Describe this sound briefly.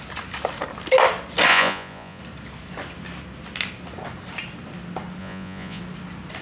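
Sharp clicks and scrapes of small plastic toys, a toy screwdriver and a battery being handled.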